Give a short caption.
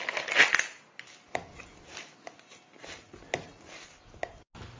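A plastic bowl cover crinkling loudly as it is handled over a stainless steel mixing bowl, after a few light knocks of the bowl on a wooden table.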